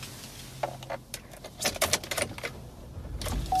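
A quick, irregular run of light clicks and taps, followed near the end by a steady high tone.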